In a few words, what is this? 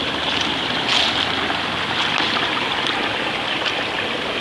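outdoor ambience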